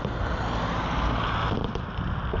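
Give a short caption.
Aerial firework shells bursting at a pyrotechnic display.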